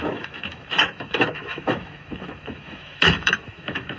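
Hound going into a wooden dog box: a string of knocks and clicks on the wood, then a sharp knock about three seconds in as the box door is shut and latched.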